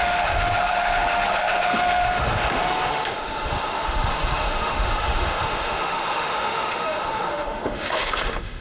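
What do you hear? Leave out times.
Electric tongue jack's motor running with a steady geared whine as it retracts, lowering the trailer tongue onto jack stands.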